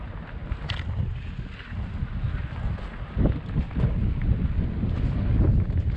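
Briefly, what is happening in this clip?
Wind buffeting the microphone of a helmet-mounted camera on a mountain bike descending a rough dirt singletrack, with a low rumble and scattered knocks from the bike jolting over the trail.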